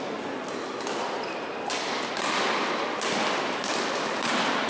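Badminton rackets striking a shuttlecock in a quick rally: five sharp hits from about two seconds in, each echoing in the large hall, the last one the loudest.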